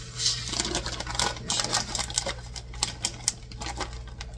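Plastic bag of shredded cheese being handled and opened: crinkling with many scattered small clicks.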